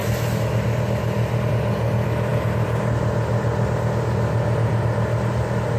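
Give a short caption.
A heavy machine's engine running steadily at a constant speed.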